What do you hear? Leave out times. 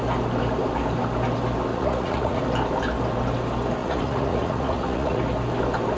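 Aquarium air bubbling steadily, a constant crackly gurgle of bubbles rising from an air-driven filter and breaking the water surface, with a low steady hum underneath, typical of the air pump.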